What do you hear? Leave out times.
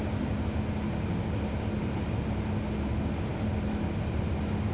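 Inside the cabin of a 2012 NABI 40-SFW transit bus, its Cummins ISL9 diesel engine runs with a steady drone and an even hum that does not change in pitch, along with a general vehicle rumble.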